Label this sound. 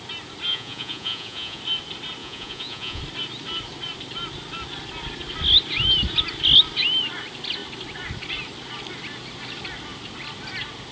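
goose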